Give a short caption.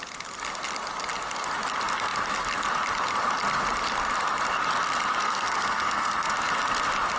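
Skis sliding and scraping over snow.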